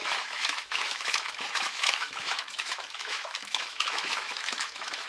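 Sugared water and lemon juice sloshing inside a 1.5-litre plastic bottle as it is shaken to mix, a continuous irregular splashing.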